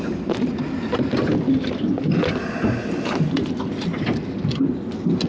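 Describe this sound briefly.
Irregular knocks, taps and rustles from fish and gear being handled in a small boat, over a steady low background rumble.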